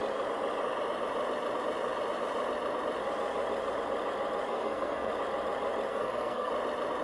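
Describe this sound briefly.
Remote-control three-axle dump truck running with a steady, dense engine-like noise.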